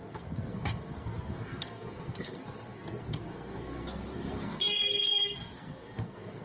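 A vehicle horn sounds once, just under a second long, about four and a half seconds in, over a steady low traffic rumble. Scattered light clicks and taps of metal parts and screws being handled as a servo motor control box is taken apart.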